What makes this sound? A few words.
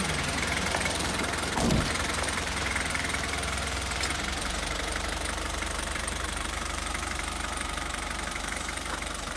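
truck engine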